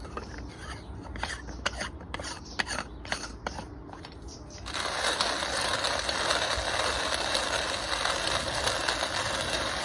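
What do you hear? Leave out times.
Hand-cranked coffee grinder grinding beans.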